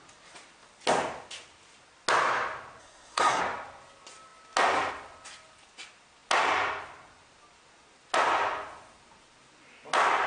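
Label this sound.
mallet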